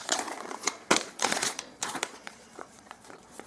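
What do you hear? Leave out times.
Packaging being rummaged and handled.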